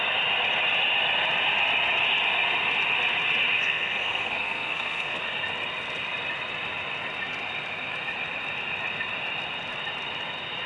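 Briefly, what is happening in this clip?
HO scale model freight trains running past each other: the clicking rattle of small metal wheels over the track with the whine of the locomotive motors.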